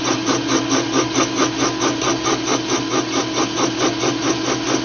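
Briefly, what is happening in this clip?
Milling machine running steadily with a boring head cutting out a hole in a metal plate.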